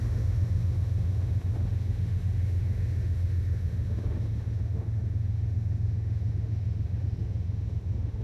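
Loud, steady low rumble of a freight train passing close by: BNSF diesel locomotives pulling away from a yard, then double-stack intermodal well cars rolling over the rails.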